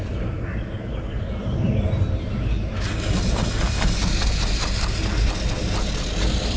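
Fly reel drag clicking fast as a hooked carp pulls line off the reel. This starts about two and a half seconds in over a low rumble of wind on the microphone.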